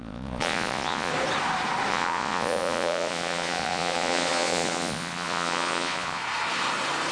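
A Dodge Charger done up as the General Lee driving hard on a wet road: its engine revving, rising in pitch a few times, over a loud steady hiss of tyres and spray.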